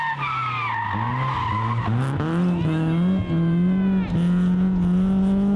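BMW E30 rally car's tyres squealing through a corner for the first two seconds. Then the engine accelerates hard, its pitch climbing with two short breaks at gear changes before holding at high revs.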